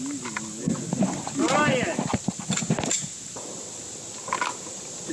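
People talking in the background, with a few sharp clicks or knocks: one about half a second in, three in quick succession about two and a half seconds in, and another near the end. A steady high-pitched whine runs underneath.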